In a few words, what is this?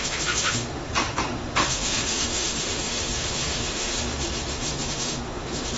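chalk drawing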